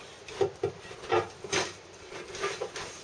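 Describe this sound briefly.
Flower pots being set and pushed in among other pots on a wooden shelf: irregular knocks and scrapes of pot against pot and wood, with the bare pruned twigs rustling and scratching against each other.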